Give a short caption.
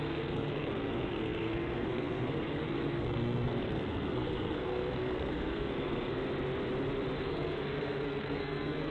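Syma X5C-1 quadcopter's brushed motors and propellers whining loudly, picked up right beside them by its own onboard camera. The pitch wavers up and down as the throttle and flight corrections change.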